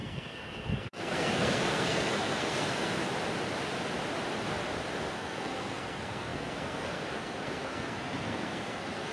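Wind buffeting the microphone in gusts for about a second and a half, then, after a cut, a steady wash of sea waves breaking against the rocks at the foot of a seawall.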